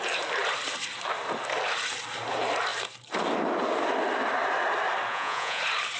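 Gloved hands squishing and scraping through wet cement-sand paste in a plastic tub, a steady churning wet sound with a short break about three seconds in.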